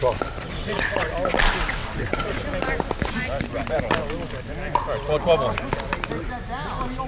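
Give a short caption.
Irregular sharp pops of pickleball paddles hitting a plastic ball, coming in clusters.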